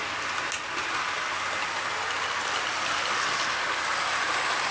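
Several OO gauge model trains running around the layout's track: a steady, hissing rattle with one sharp click just under a second in.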